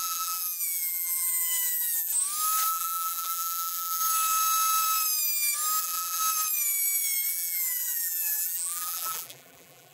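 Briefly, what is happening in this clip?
High-speed rotary tool with a thin abrasive cut-off wheel cutting into a metal ring held in a vise. Its high whine sags in pitch each time the wheel bites into the metal and climbs back to a steady pitch when it runs free, several times over.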